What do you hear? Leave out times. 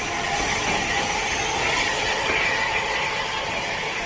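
Bulleid Battle of Britain class steam locomotive standing and simmering, with a steady hiss of escaping steam.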